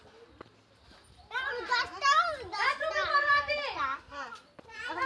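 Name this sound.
child voice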